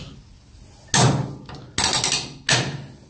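Trailer hitch lock being pushed onto a coupling head: sharp metal clicks, one at the start and another about half a second in, then a quick run of ratchet clicks around one and a half seconds in and a last click just after.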